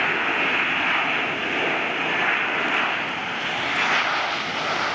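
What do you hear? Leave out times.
Twin rear-mounted Pratt & Whitney JT8D turbofans of a McDonnell Douglas MD-88 running at takeoff thrust during the takeoff roll: a loud, steady jet noise with a faint steady whine.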